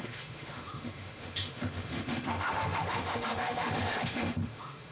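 A knife sawing back and forth through a raw chicken breast and scraping on a plastic cutting board in quick repeated strokes. The strokes grow louder about one and a half seconds in and stop shortly before the end.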